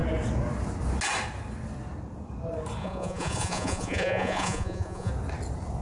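A single sharp metallic clack about a second in, as the steel sparring rapier and jian strike during a fencing exchange.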